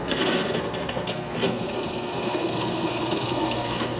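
Drill press running steadily while its Forstner bit bores down into a wooden block.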